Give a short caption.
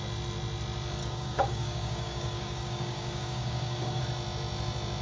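Steady low electrical hum.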